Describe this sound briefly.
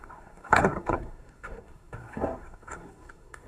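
Cardboard collection box and its clear plastic tray being opened and handled.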